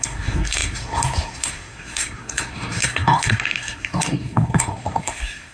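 Ripe pomegranate being pulled apart by hand: the rind tearing and the seeds snapping free, heard as a quiet, irregular string of small sharp clicks and crunches.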